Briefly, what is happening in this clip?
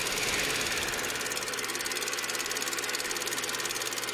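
Film projector running.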